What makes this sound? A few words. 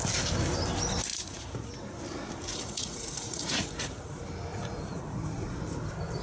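bird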